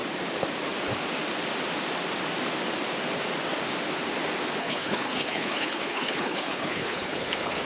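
A waterfall rushing steadily below, with a few faint high chirps over it in the second half.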